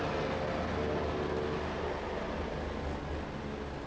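Steady mechanical hum with a hiss. A few held tones drop out about two seconds in, and the whole sound fades gradually.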